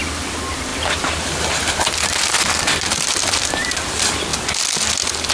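Irregular dry, crackly rustling in short bursts, starting about one and a half seconds in and loudest about four and a half seconds in.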